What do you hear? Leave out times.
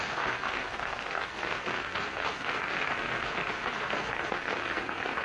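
Studio audience applauding steadily: sustained clapping from many hands.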